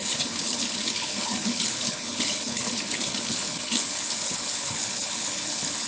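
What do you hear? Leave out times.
Kitchen faucet running steadily into a stainless steel sink, the stream splashing over hand-mixer beaters as they are washed. Before it, faint clicks and a couple of louder knocks.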